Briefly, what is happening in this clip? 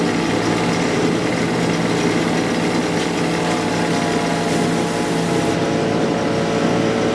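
Honda four-stroke outboard motor running steadily on test, its pitch wavering slightly now and then.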